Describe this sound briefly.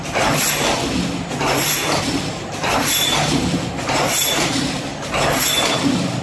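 Hexagonal wire mesh netting machine running, twisting galvanised wires into mesh.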